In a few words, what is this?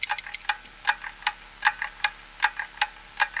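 clock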